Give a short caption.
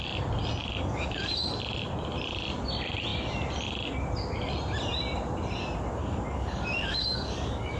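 Frogs calling in quick runs of short repeated notes, mixed with birds chirping and calling, over a low steady rumble.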